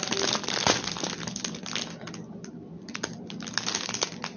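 Crinkly plastic packaging being handled: a rapid run of crackles that thins out about halfway through, then picks up again.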